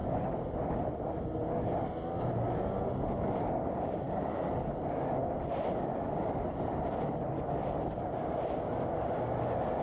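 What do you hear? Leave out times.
Snowmobile engine running at speed, its pitch wavering up and down with the throttle, over a steady rushing noise.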